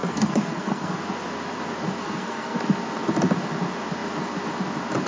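Computer keyboard typing: a few short runs of key clicks with pauses between them, over a steady background hiss.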